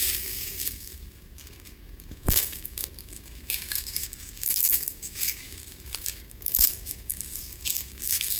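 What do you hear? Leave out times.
Dry straw handled by fingers.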